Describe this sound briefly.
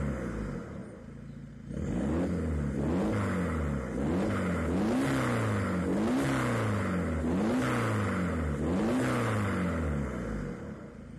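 Opel Astra J GTC's remapped 1.7 CDTI four-cylinder turbodiesel, with its particulate filter and rear silencer removed, heard at the tailpipe.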